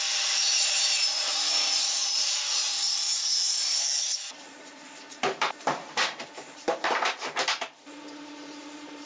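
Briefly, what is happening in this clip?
A power tool working wood.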